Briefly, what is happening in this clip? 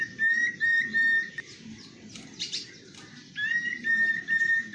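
Common iora (cipoh) singing.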